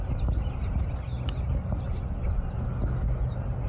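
Small birds chirping in quick runs of short, sweeping calls, over a steady low rumble and a few soft knocks.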